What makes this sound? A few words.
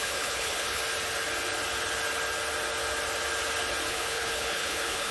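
pressure washer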